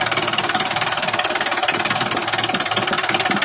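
Two tractors' diesel engines, the nearer a Sonalika AK-47, running steadily with a fast, even clatter while hitched back to back for a tug of war.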